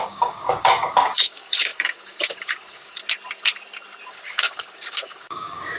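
White plastic lid being fitted and closed on a hand-operated food chopper bowl: a series of irregular light plastic clicks and knocks.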